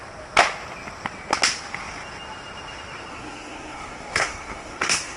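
Sharp slaps of bare hands striking the body during an empty-hand silambam form: a handful of loud single cracks and quick pairs at irregular intervals.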